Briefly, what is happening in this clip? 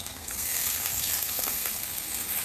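Food sizzling in a hot pan on the stove, a steady hiss with a few faint clicks.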